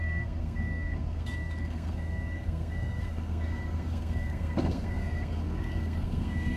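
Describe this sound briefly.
Komatsu PC200-8 crawler excavator's diesel engine running steadily as it tracks backward down a truck's loading ramps.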